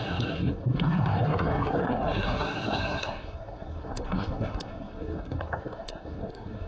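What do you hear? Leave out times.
Scuba diver breathing through a regulator underwater.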